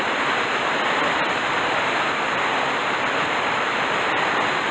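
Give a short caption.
Mountain stream rushing over rocks: a steady, even rush of water with no let-up.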